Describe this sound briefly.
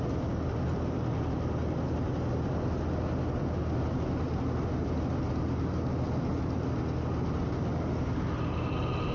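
CLAAS Mercator 50 combine harvester running steadily while harvesting wheat: its diesel engine, reel and threshing machinery heard from the driver's open platform.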